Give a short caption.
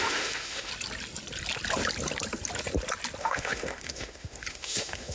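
Water sloshing and splashing in irregular bursts as hands work in shallow stream water while catching fish by hand.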